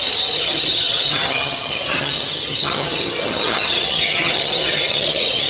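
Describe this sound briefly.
Dense chorus of many caged birds chirping and twittering at once, a steady din with no single call standing out.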